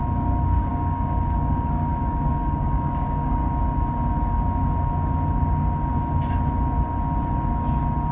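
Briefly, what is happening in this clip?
Steady low engine rumble of a boat under way, heard from on board, with a steady high whine over it and a few faint ticks scattered through.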